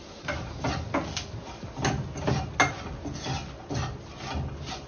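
Wooden spatula stirring fried onions and spices in a non-stick pan, with irregular scrapes and knocks against the pan starting about half a second in.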